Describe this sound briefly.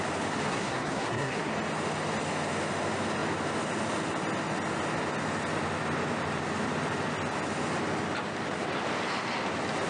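A long-front demolition excavator's grab tears and crumples sheet cladding from a steel hall frame, with continuous metal clatter and scraping and debris falling, over the machine's diesel engine running.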